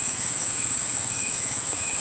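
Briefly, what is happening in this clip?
Steady, high-pitched chorus of insects ringing without pause.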